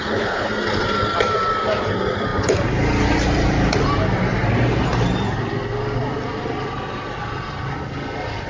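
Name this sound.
motorcycle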